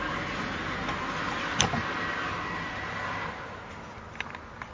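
A steady rushing noise that fades away over about three and a half seconds, with one sharp click a little under two seconds in and a couple of faint taps near the end.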